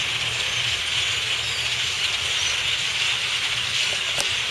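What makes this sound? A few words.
bird flock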